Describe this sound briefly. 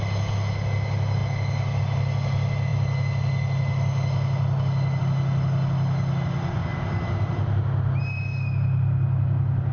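Diesel train running past, its engine giving a steady low drone that grows slowly louder.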